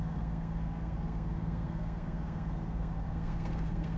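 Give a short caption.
Steady drone of a loaded semi truck's diesel engine and road noise, heard from inside the cab while cruising downhill on the highway.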